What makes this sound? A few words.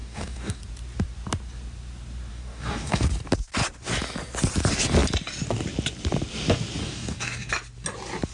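handling noise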